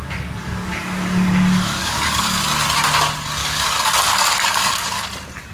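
Small electric motor and plastic gearbox of a toy remote-control car whirring as it drives over a concrete floor, swelling briefly about a second in.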